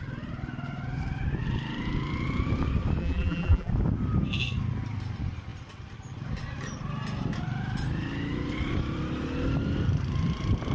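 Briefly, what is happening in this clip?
Small motorcycle engine accelerating through the gears, its pitch climbing and dropping back at each shift, over a heavy rumble of wind on the microphone from riding.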